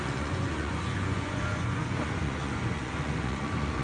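2003 Ford Escape's engine idling steadily, a low even rumble heard from inside the cabin.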